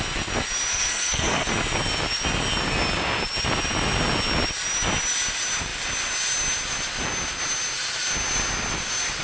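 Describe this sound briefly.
Electric angle grinder with an abrasive disc starting up and quickly reaching a steady high whine, grinding down a weld bead on a cast aluminium motorcycle engine crankcase. The pitch dips slightly now and then over a rough grinding noise.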